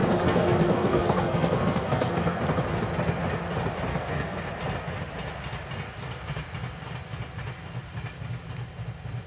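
JR 185 series electric train passing, its wheels clattering rhythmically over the rail joints. The rumble fades steadily as the train draws away into the distance.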